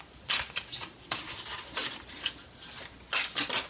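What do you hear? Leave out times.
A deck of tarot cards shuffled by hand, overhand.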